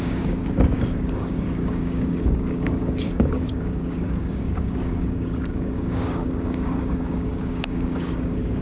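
Steady low motor hum, with a few sharp clicks and knocks from a kayak angler handling a baitcasting rod and reel.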